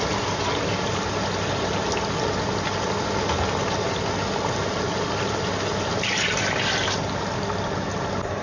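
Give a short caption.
Water with the browned mutton in a cooking pot, bubbling steadily as it heats to the boil for the rice.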